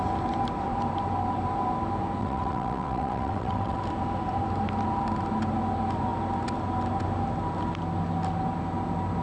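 Steady background drone of distant city and harbour, with a low hum and two constant whining tones, and a few faint ticks.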